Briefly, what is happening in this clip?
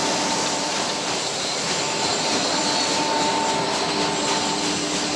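Loud, steady running noise of factory machinery in a CNC router shop: a constant rushing like a large blower.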